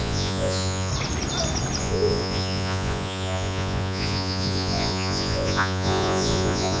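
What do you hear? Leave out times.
Swamp chorus of birds and insects: many high chirps and short falling notes overlapping.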